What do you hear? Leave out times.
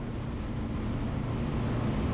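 Twin outboard motors running steadily at speed on a planing boat, with a low hum under the rush of wind on the microphone and hull spray.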